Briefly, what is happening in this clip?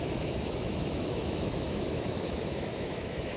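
Wind buffeting the microphone.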